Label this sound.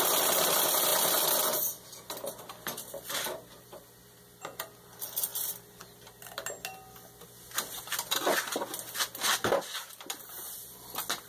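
sewing machine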